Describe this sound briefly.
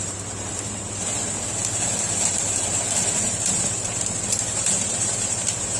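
Steady hiss and hum of a gas stove burner flame with skewered marinated chicken held in it, with a few faint crackles.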